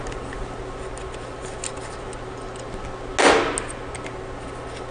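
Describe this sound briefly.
Sharp metallic clicks from hand work on a plasma table's Z-axis stepper motor as its mounting is undone.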